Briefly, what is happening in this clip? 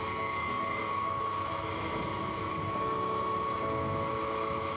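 Engines of a canal mooring launch running alongside a ship, a steady drone with a sustained hum, over water rushing against its hull.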